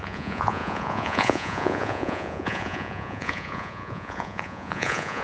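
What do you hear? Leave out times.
Hockey skates scraping and carving on the ice, with sharp knocks of sticks hitting pucks and pucks thudding off a goalie's pads, repeated many times.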